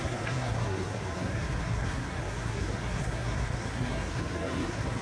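Street traffic noise with the steady low hum of idling vehicle engines.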